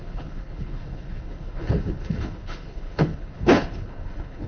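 Wooden trays and boxes being shifted and set down on a wooden cabinet top: a few separate wooden knocks, the loudest a little under three and a half seconds in.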